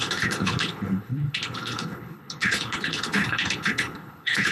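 Typing on a computer keyboard: quick runs of key clicks in three or four bursts with short pauses between them.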